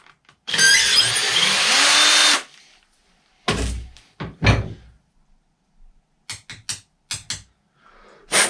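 Cordless drill drilling into a brass part held in a bench vise, running for about two seconds, then two hammer knocks about a second apart, followed by a few light metallic clicks.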